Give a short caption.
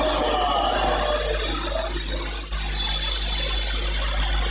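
Steady hiss and low hum of room noise picked up by the lectern microphone.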